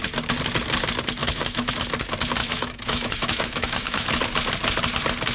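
Typewriter typing fast: a dense, irregular run of key strikes, with a brief pause about three seconds in.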